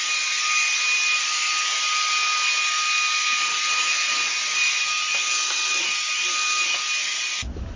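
Handheld stick vacuum cleaner running steadily over a carpeted floor: a rushing hiss with a high motor whine. It cuts off abruptly near the end, leaving a low rumble and a few knocks.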